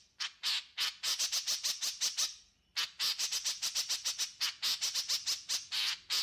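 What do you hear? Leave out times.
White-breasted woodswallow (kekep) calling.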